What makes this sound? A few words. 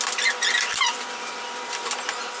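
rotary tool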